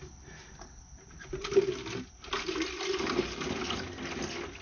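Old engine coolant pouring out of a car's cooling system and splashing into a plastic jug held under it. The pour starts about one and a half seconds in, breaks off for a moment, then runs on steadily.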